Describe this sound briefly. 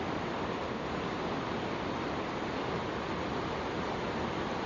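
Rushing mountain stream, whitewater tumbling over boulders in small cascades, a steady unbroken rush.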